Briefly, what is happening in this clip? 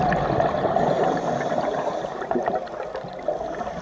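Scuba diver breathing through a regulator underwater.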